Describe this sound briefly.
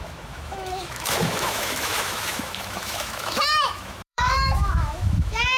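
Children playing in a swimming pool: water splashing and high-pitched children's shouts and calls.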